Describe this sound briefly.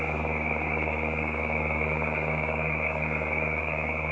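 A chorus of frogs calling steadily over a low, steady mechanical hum.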